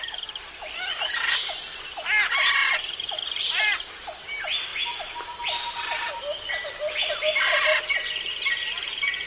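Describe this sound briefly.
Rainforest ambience: many birds calling and chirping over a steady high insect drone.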